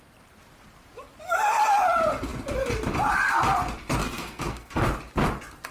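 A man's loud, wordless, high-pitched yell that slides down in pitch, then a run of five or six hard knocks or thumps about half a second apart.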